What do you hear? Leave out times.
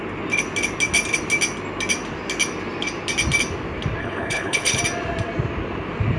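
A thin stick clinking against a glass dessert bowl as red colouring is stirred into a white slime mixture.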